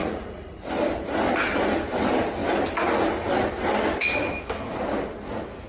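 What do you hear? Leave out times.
Wooden venetian blind being lowered: the wooden slats rustle and clack against one another in a rapid run of small knocks.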